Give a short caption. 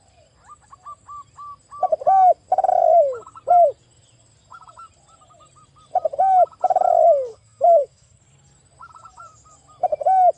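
A spotted dove and a zebra dove cooing in turn.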